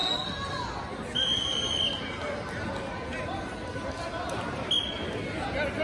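Indistinct voices of a crowd echoing in a gymnasium, with a high steady whistle blast just over a second in and a short, sharper one near the end.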